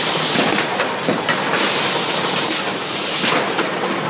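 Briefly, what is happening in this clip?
Pick-and-place tray loader for ricotta tubs running: its pneumatic gripper heads clack and release short bursts of air over a continuous hiss as the tubs are picked and set into trays.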